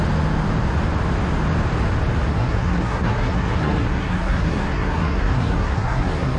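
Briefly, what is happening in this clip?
Honda Rebel 500's parallel-twin engine under way at a steady cruise, with heavy road and wind noise.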